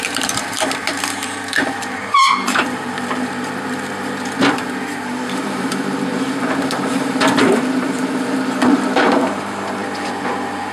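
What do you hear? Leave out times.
A 220 V, 4 kW electric hydraulic log splitter running with a steady hum from its motor and pump, with repeated loud cracks and knocks as logs split on the wedge and the pieces drop onto the table.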